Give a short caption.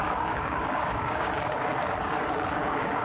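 Suzuki GS 150's single-cylinder four-stroke engine running steadily at high revs at full throttle, near the bike's top speed, with wind rushing over the microphone. It starts after a moment of silence.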